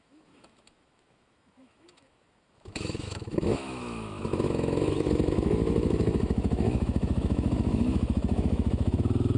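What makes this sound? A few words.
motorcycle engine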